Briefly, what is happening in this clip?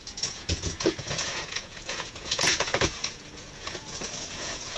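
Cardboard shipping box being opened.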